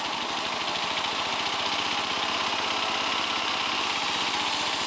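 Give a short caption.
A walking tractor's single-cylinder diesel engine runs steadily under load, driving a table-mounted circular saw that rips a log lengthwise. The engine's running and the blade's cutting noise blend into one loud, continuous din.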